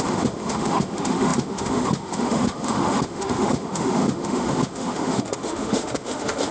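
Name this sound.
stationary engine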